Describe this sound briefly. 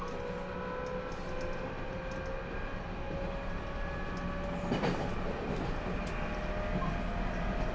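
Running sound of a 211 series electric train with outer-fan traction motors: a motor and gear whine rising slowly in pitch as the train gains speed, over a steady rumble of wheels on rail.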